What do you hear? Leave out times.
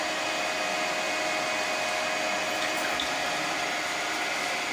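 Large gantry 3D printer running mid-print: a steady whir of fans and motors with a constant hum.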